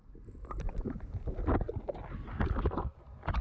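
Wind and water buffeting an action camera's microphone, a loud irregular rumble with many short knocks and a brief lull just after the start.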